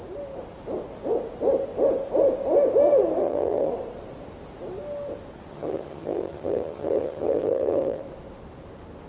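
Owl hooting in two quick runs of pitched hoots with a pause of about a second between them; the first run ends in a falling slur.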